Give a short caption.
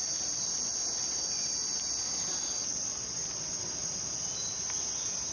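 Cicadas singing in a continuous high-pitched drone.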